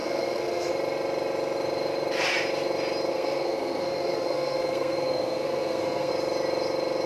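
Izumi Max OM 0724 oil-less 24-litre air compressor running, its twin-head pump giving a steady hum, with a brief rush of noise about two seconds in.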